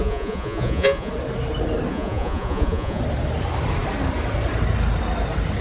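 Forklift engine running steadily, with a sharp short clank about a second in and another brief knock near the end.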